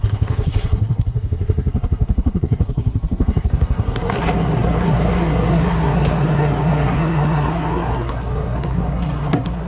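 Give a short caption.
ATV engine running.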